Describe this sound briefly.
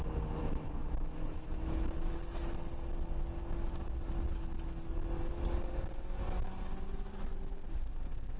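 Mitsubishi Lancer Evo V's turbocharged four-cylinder engine working hard at racing speed, heard from inside the car with the driver's window down. Its note rises and falls with throttle and gear changes over a heavy low rumble of wind through the open window.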